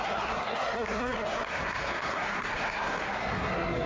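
Spectators applauding, a dense patter of clapping, with voices shouting over it during a boxing bout.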